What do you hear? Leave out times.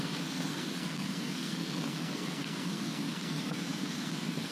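Steady light rain falling on the lake surface and the vegetation around it, with a few scattered sharp ticks.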